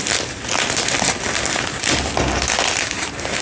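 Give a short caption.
Dyed gym chalk blocks crushed and crumbled in the hands: a dense, continuous crunching and crackling of chalk breaking up, with many sharp snaps as pieces break and grit is squeezed between the fingers.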